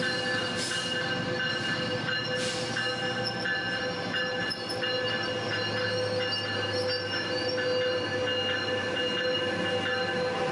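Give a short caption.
Metrolink passenger train rolling slowly into the station alongside the platform, with a steady whine, wheel squeal and a few brief hisses.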